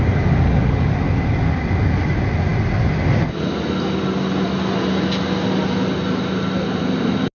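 Steady mechanical background noise with a low hum. Its character shifts at a cut about three seconds in, and it cuts off suddenly near the end, followed by a few brief ticks.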